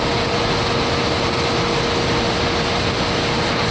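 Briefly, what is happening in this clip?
Arsoma EM280 flexographic label printing press running: a steady, loud mechanical noise with a faint high whine and a mid-pitched hum that fades in and out.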